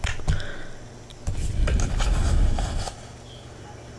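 Paper banknotes and binder pages being handled on a desk: light rustling and handling noise with a few sharp taps and clicks, dying down in the last second.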